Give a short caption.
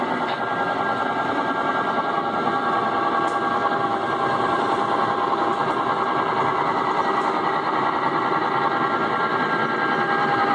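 Model diesel locomotive running with its dynamic brakes on as it eases a long freight train downhill: a steady mechanical whine and rattle of the model train rolling on the track, slowly growing louder as it approaches.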